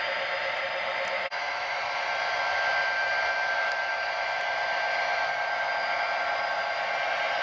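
HO scale model trains running on the layout: a steady whir of motors and wheels on the track, with a few faint held tones, briefly dropping out about 1.3 seconds in.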